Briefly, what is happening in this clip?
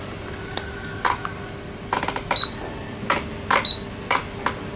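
A string of sharp, irregularly spaced clicks, some in quick clusters.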